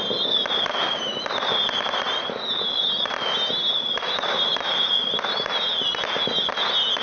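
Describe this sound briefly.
Winda Star Spangled Saturn 440-shot saturn missile battery firing rapidly.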